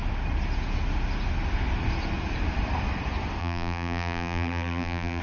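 Low, steady rumble of a distant diesel locomotive approaching slowly, with faint bird chirps above it.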